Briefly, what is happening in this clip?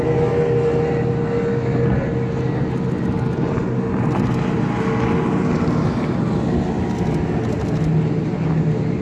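Several speedboats running fast across the water, their engines droning steadily.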